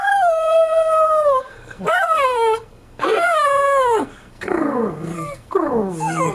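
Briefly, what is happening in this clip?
Dachshund howling: a string of about seven drawn-out howls, each falling in pitch, the later ones shorter and more broken.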